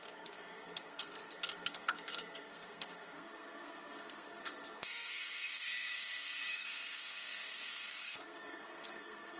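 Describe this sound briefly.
Scattered metallic clicks, taps and scrapes as a steel rod handle and pin are fitted to a sheet-steel stove body.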